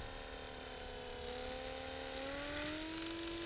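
Motor and propeller of a small RC plane running steadily, with a high steady whine over the hum; the pitch rises a little about two and a half seconds in as the throttle opens.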